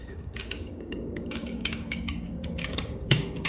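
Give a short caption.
A utility knife blade worked into the glued seam of an Apple 20 W USB-C charger's plastic case, giving irregular small clicks, cracks and scrapes as the case is pried apart.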